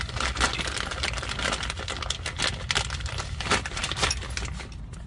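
Clear plastic parts bag crinkling, in an irregular run of crackles, as hands rummage in it and pull out two small rubber hoses.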